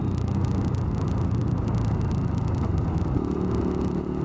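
Motorcycle engine running under way, with wind rushing over the microphone. A little over three seconds in, the engine note steps up to a higher pitch.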